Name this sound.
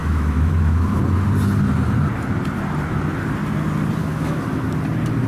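car engine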